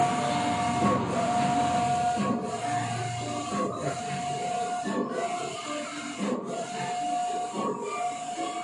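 Large-format tarpaulin printer printing: the print-head carriage runs back and forth across the media with a steady whine, pausing briefly at each reversal about every second and a quarter.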